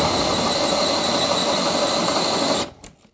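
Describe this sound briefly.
Cordless drill boring a flat-bottom hole into a wooden wall bottom plate with a Forstner-style bit, running steadily at full speed with a high motor whine.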